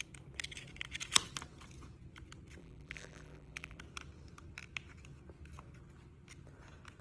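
Fingers handling and pressing the small plastic parts of a miniature oven and its clear plastic window, giving a run of small clicks and crinkles. The loudest click comes just under one and a half seconds in, with scattered ticks after and quieter handling near the end.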